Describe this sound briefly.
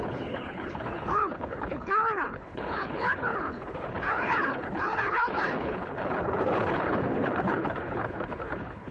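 Giant-monster cries from a 1960s kaiju film soundtrack: repeated high, screeching calls that bend up and down in pitch.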